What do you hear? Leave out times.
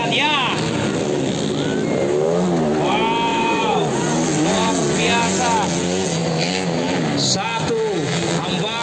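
Several dirt bike engines racing on a motocross track, revving up and down as the bikes pass.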